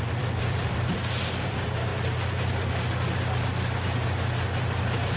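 Artificial rain from a film-set rain machine pouring down steadily in a hiss of falling water, over a steady low mechanical hum.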